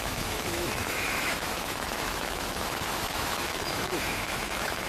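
Light rain falling, a faint steady hiss with scattered drops ticking on the umbrella overhead.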